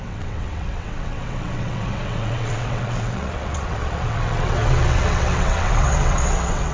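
A motor vehicle engine running nearby, a low steady hum that grows louder toward a peak about four and a half seconds in and eases off near the end, like a vehicle passing slowly.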